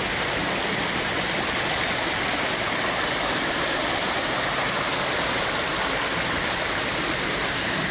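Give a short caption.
Shallow, rocky forest creek carrying heavy runoff, the water running steadily over the stones.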